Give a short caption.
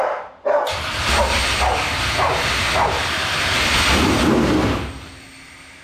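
Freshly built Mullins race engine on its first run, revved hard in throttle bursts.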